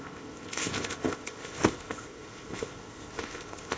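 Blue leather glove lace being pulled through the fingertip lace holes of a baseball glove, with the glove being handled: scattered soft rubbing and ticking sounds and a few sharper knocks, the loudest at the start and about two seconds in.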